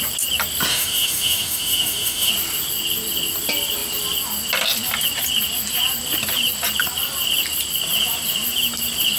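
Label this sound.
ladle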